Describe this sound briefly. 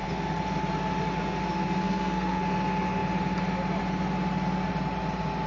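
Mobile crane's diesel engine running steadily under a hoisting load, a continuous low drone with a steady high whine over it.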